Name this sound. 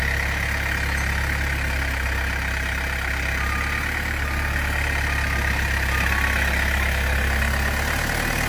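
engine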